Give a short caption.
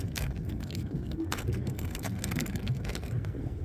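Plastic soft-bait package crinkling and crackling in gloved hands as a soft plastic worm is taken out, over a low rumble of wind on the microphone.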